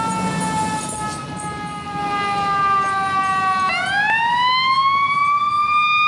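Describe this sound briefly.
Fire apparatus siren wailing.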